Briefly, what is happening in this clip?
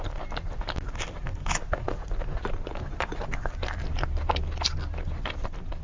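Close-miked biting and chewing of fried pastries with crisp crusts.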